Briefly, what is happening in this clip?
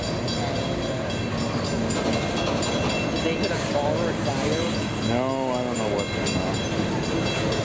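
Open-top coal hopper cars of a freight train rolling past: a steady, loud rumble of wheels on rail with clatter over the joints, and thin steady high-pitched tones riding over it throughout.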